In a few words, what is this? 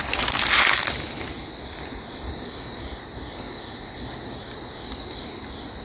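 footsteps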